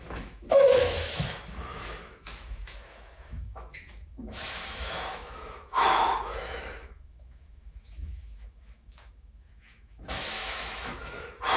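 A man breathing hard through a heavy, near-maximal dumbbell flat bench press, with about five forceful breaths blown out between reps. The loudest comes about half a second in.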